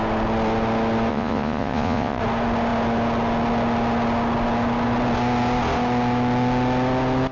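2007 BMW 335i's N54 twin-turbo inline-six pulling hard and accelerating at high speed, heard from inside the car over wind and road noise. Its pitch climbs slowly and steadily, and the sound drops sharply in level near the end.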